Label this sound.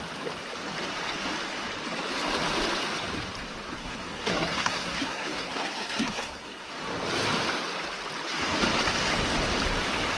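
ocean waves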